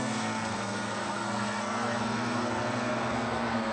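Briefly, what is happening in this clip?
Two turbo-diesel SUVs, one a Toyota Fortuner, launching off a drag-strip start line at high revs.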